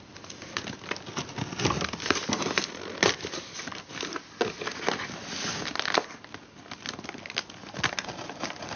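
Printed plastic packing tape being peeled and pulled loose from a cardboard box, with crinkling and crackling of the tape and rustling of the cardboard flaps in a run of short clicks.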